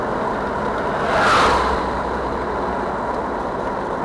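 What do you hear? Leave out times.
Steady road and engine noise of a car driving at highway speed, heard inside its cabin.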